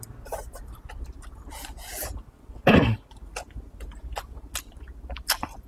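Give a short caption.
Close-miked mouth sounds of a person eating stir-fried dried tofu strips with chopsticks: wet chewing, lip smacks and small clicks.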